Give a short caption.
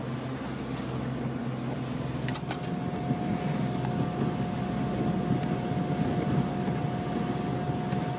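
The engine of a 1975 26-foot Tollycraft cruiser running steadily under way through rough, choppy water, a dense even drone mixed with wind and water noise.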